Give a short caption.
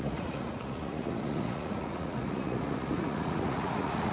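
Wind buffeting the microphone in uneven gusts, over the steady noise of road traffic going by.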